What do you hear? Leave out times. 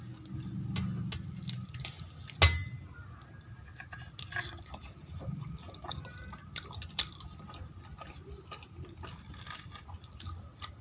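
Eating sounds: a crisp fried kachori torn by hand, mixed into potato curry and chewed, with scattered clicks.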